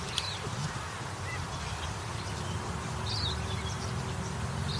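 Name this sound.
horse hooves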